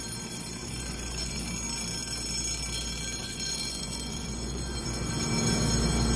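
Taiwan Railway EMU3000 electric express train pulling out: steady high-pitched tones over a low rumble, which grows louder about five and a half seconds in as the train gathers speed.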